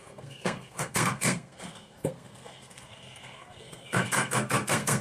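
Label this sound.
hammer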